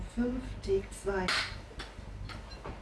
Buchforst, Köln, Deutschland - Cologne, Buchforststraße 102, movie set
Inside a small living room of a rentable flat during the shot of a movie. The voice of the editor and his time, then the silence of the team, while the actors perform the last take of the day. Finally the sound of the team applause.
soundmap nrw - social ambiences, art spaces and topographic field recordings
Deutschland, European Union, 11 July, 18:00